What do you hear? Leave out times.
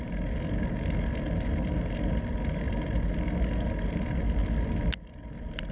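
Wind rushing over the microphone of a handlebar-mounted action camera on a moving bicycle, with road and tyre rumble underneath.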